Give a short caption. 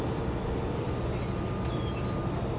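Wirtgen asphalt milling machine running steadily while it mills: diesel engine and cutting drum heard together as an even machine noise.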